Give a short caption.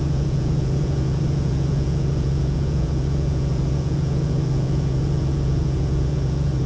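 Helicopter in flight: the rotor and engine make a loud, steady drone that does not change.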